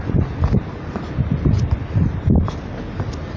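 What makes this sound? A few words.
wind noise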